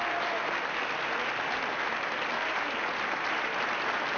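Audience applause, dense and steady throughout, with a voice briefly held over it at the start.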